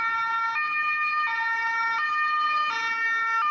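Ambulance two-tone siren, loud and close, alternating between a high and a low note that switch about every three-quarters of a second.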